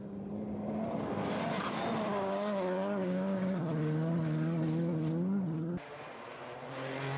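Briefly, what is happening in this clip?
Rally cars driven hard on a special stage: an engine building to full throttle, its note rising and falling with throttle and gear changes as the car comes through on loose gravel.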